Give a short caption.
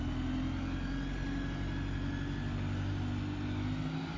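Diesel engine of a single-decker bus pulling away up the road.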